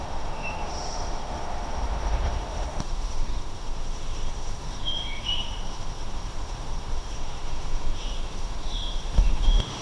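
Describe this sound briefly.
Outdoor woodland ambience: a steady, pulsing high insect trill with scattered short bird chirps.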